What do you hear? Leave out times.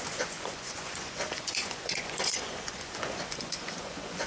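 Scattered light clicks and rustles of packing material being handled in a cardboard shipping box lined with bubble wrap.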